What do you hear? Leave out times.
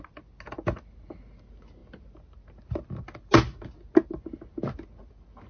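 Metal spatulas prying at the plastic cover of an Apple AirPort Extreme router: scattered small clicks and scrapes of metal on plastic, with several sharp snaps as the cover's clips let go.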